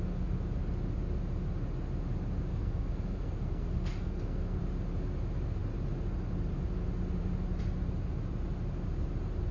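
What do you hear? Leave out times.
Steady low drone of ship's machinery running, an even hum that holds without change.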